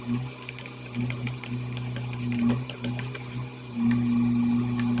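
Metal spoon stirring thick shampoo in a steel bowl: rapid, irregular clicks and scrapes of spoon on steel. A steady low hum runs underneath.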